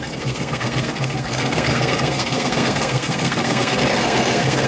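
Kohler WZ semi-industrial sewing machine running steadily as it sews a long straight stitch, a motor hum with a fast, even mechanical rhythm from the needle mechanism, building up over the first second.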